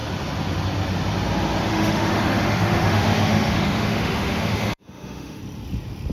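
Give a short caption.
Hino 700 (Profia) tractor unit's diesel engine running as the truck drives past close by pulling a lowboy trailer, with tyre and road noise.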